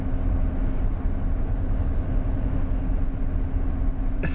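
Van's engine running, a steady low rumble with a constant hum, heard from inside the cab. A brief high chirp sounds near the end.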